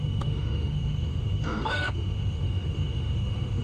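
Crickets chirping in a steady high drone, with one short pitched call about two seconds in.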